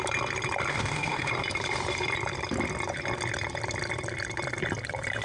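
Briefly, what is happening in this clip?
Brewed coffee trickling from a Hario V60 pour-over dripper into a glass server, a thin stream and drips running into the liquid below.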